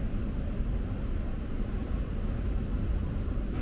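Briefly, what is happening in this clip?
Steady low rumble of a moving passenger train, heard from inside the carriage.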